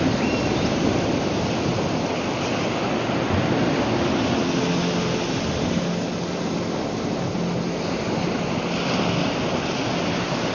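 Sea surf washing onto a beach: a steady rush of breaking waves.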